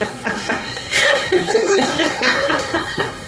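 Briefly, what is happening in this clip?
Baby laughing in a string of short giggles, tickled by dogs licking her face and chest.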